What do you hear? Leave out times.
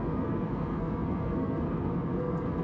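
Steady cabin noise inside an Airbus A320-232 in flight: the even rush of air and the hum of its IAE V2500 turbofans, with several steady tones and no change in pitch or loudness.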